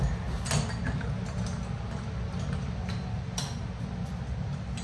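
A few light clicks of metal doorknob parts being fitted together as a new Kwikset knob is seated on the door, the clearest near the start and about two-thirds through.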